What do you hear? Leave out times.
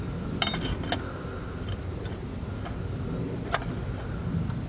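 A large adjustable wrench clinks and ticks against the oil sump drain plug as the plug is tightened.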